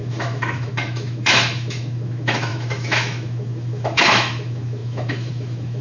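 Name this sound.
hockey stick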